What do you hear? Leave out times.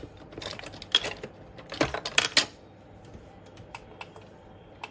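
Small metal hand tools clicking and tapping on a repair bench as they are picked up and set against the metal holder.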